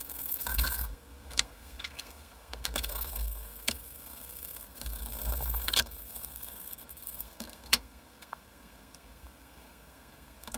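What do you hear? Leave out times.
Straight razor blade being scrubbed and rubbed by hand in a tub of water to strip off the residue loosened by the rust remover.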